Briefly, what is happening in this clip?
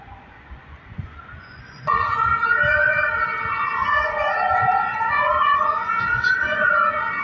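A siren wailing.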